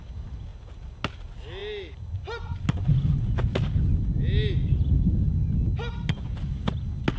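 A football being struck and caught during goalkeeper diving drills: several sharp knocks, and a heavier rumble as the keeper dives onto the grass about four seconds in. Short pitched bird calls repeat every few seconds in the background.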